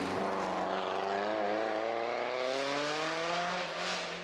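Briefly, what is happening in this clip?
Lancia Delta Integrale rally car's turbocharged four-cylinder engine driving past at speed.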